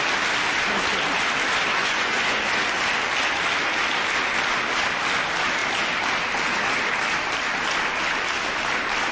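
A room of people applauding, a dense steady clapping that stops abruptly at the end.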